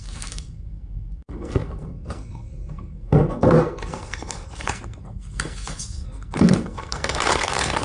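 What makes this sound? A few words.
plastic wrap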